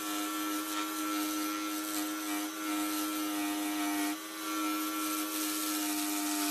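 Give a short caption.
Pégas 21-inch scroll saw cutting a wooden tree slice with a fine fretsaw blade, a steady machine hum with the blade rasping through the wood.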